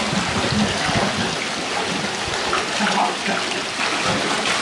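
Swimming-pool water splashing and sloshing as a person wades through it towing a floating plastic bin with someone sitting in it.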